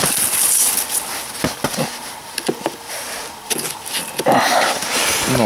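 Handling noise from opening a wooden beehive: rustling, with two sharp knocks close together about one and a half seconds in.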